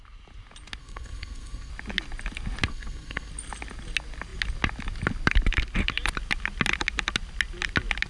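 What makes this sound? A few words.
revolver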